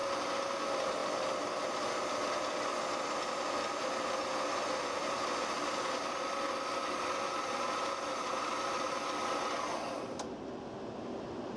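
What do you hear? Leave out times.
Mini lathe running steadily with a whine from its motor and drive while turning a small plastic bushing.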